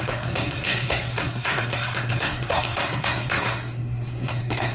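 A deck of oracle cards being shuffled by hand: a quick, irregular run of short card flicks and slaps. It stops about four seconds in, and a couple of last flicks follow as a card is pulled from the deck.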